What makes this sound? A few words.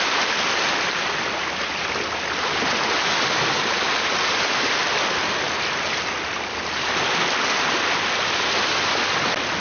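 waves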